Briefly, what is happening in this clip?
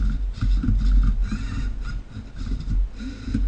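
Lego Mindstorms NXT servo motors whining and plastic gears and beams clattering as a Lego robot flips and turns a Rubik's cube move after move, with short rising motor whines as each move starts.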